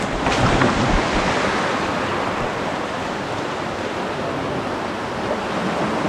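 Small waves washing in over sand and rocks in shallow surf, a steady wash of water, with wind buffeting the microphone.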